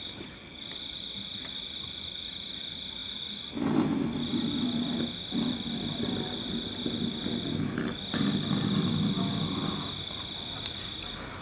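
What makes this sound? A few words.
cricket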